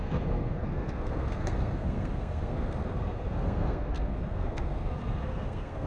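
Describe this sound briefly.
Wind rushing over the microphone, with road and tyre noise from a Citycoco 1000 W electric scooter riding along a street.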